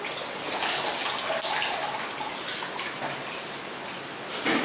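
Water poured from a metal kettle into a plastic basin, splashing and sloshing with many small irregular splashes. A louder sudden sound comes near the end.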